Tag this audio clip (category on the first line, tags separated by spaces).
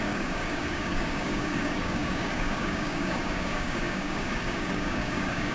Sound effects > Other mechanisms, engines, machines
2025 81000 air-vent Albi Early Early-morning exhaust France hand-held handheld humm Mono morning Occitanie Outdoor Rode Single-mic-mono Tarn Tascam vent Wind-cover WS8